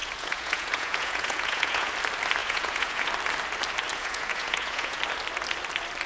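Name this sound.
applause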